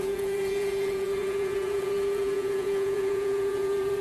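Five-axis CNC router spindle running with one steady whine while its cutter machines wood, over a rough cutting noise.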